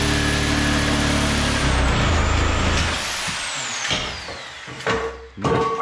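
Reciprocating saw cutting through a wooden board. About two and a half seconds in it stops and its whine winds down. A few sharp knocks and clatters follow as the cut-free boards fall one after another like dominoes.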